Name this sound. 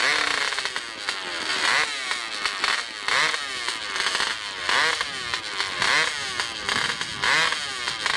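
motorcycle engine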